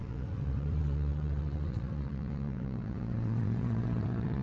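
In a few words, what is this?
crossing bell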